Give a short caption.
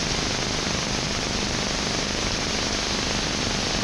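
Loud, steady hiss of static from a scrambled satellite TV channel's sound.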